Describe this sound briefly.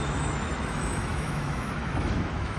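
Steady rumble of tram and road traffic.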